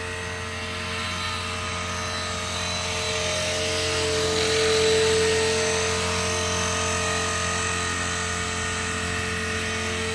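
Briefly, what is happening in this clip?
Blade 450 3D electric radio-controlled helicopter with a CopterX flybarless head hovering.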